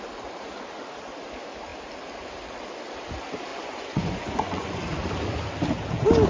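River water rushing and splashing around a canoe as it runs through a small rapid. About three and a half seconds in, the water noise grows louder with a deep rumble.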